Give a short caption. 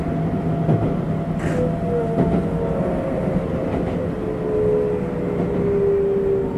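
Tokyu 7700 series electric train running, heard from the front by the crew cab, with wind noise from the cab.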